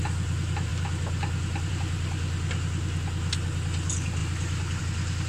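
Farm tractor's engine running steadily as it tows a wooden hay wagon, heard from the wagon as a loud, even low drone, with a few faint clicks over it.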